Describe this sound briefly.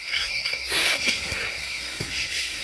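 Steady chorus of night insects: a constant high-pitched trill with no breaks.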